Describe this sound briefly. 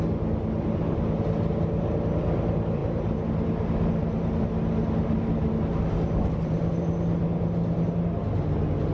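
Cummins L9 diesel engine and Allison B400R-6 automatic transmission of a New Flyer XD40 bus running under way, heard inside the passenger cabin as a steady, loud low drone.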